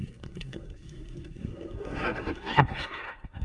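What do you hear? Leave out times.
Underwater sound picked up by a diver's camera.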